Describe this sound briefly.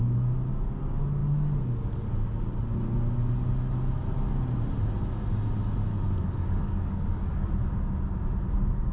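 Inside the cabin of a DS 4 E-Tense 225 plug-in hybrid on the move: steady low road and tyre rumble.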